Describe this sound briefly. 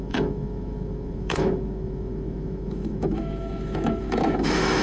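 Typing on a computer keyboard.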